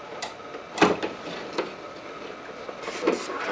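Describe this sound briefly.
Plastic embroidery hoop being unclipped and slid off the carriage of a Brother Stellaire embroidery machine: a few scattered clicks and knocks.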